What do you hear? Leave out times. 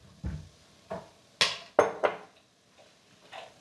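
Stainless steel pot handled with clinks and knocks as popped popcorn is poured from it into a glass bowl, the popcorn rustling as it slides out.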